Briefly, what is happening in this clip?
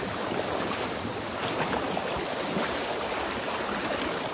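Fast-flowing shallow river rushing over rapids: a steady noise of running water.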